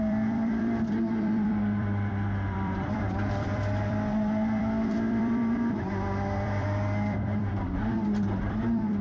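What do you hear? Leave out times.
Renault Twingo R2 rally car's 1.6-litre four-cylinder engine, heard from inside the cabin, running hard through a special stage. The engine note holds high for long stretches.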